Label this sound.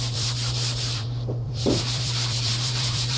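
wall rubbing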